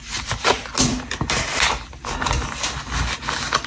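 Paper bills and cash envelopes being handled: faint rustling of paper with a few sharp clicks and taps, the loudest about a second in and again just before two seconds in.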